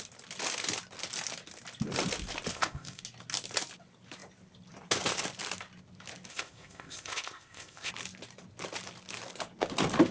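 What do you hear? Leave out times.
Cats moving about and playing.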